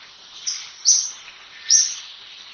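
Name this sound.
birds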